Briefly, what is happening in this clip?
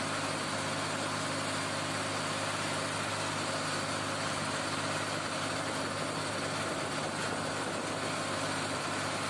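Ford 3600 tractor's three-cylinder engine running steadily at full speed, heard from the driver's seat just behind the exhaust stack, with an unchanging pitch.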